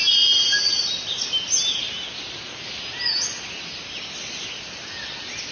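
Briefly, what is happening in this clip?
Birds chirping in scattered short bursts over a steady hiss.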